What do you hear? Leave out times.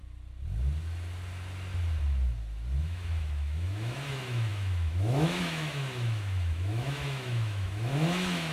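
Honda S2000's four-cylinder engine through a Tanabe Medallion Touring cat-back exhaust with dual mufflers, stock header and catalytic converter. It idles.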